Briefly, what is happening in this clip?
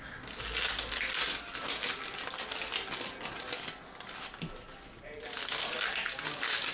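Trading-card pack wrappers of 2022-23 Panini Revolution basketball crinkling as they are torn open.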